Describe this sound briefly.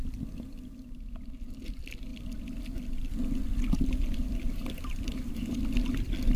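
Underwater sound picked up by a submerged camera.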